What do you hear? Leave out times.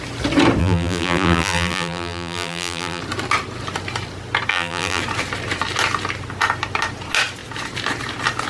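Irregular clicks, knocks and light clinks of a blue plastic drive caddy, a solid-state drive and its small screws being handled and fitted together.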